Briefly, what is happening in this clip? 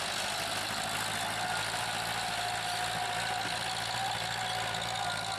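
TAFE 5900 DI tractor's diesel engine running steadily while it pulls a tine cultivator through the soil, with a high whine over the engine note.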